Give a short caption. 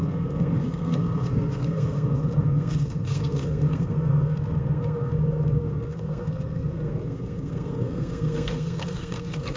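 Steady low rumble of background noise, with scattered light scratches and taps.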